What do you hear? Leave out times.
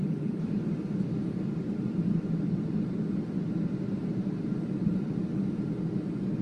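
Steady cabin noise of a Boeing 757-200 descending on approach, heard from a window seat over the wing: a low, even drone of engines and airflow, with faint steady whining tones above it.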